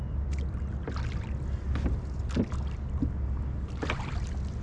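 Oars rowing a small wooden rowboat: the oars knock in their oarlocks and the blades dip and splash with each stroke, over a steady low rumble.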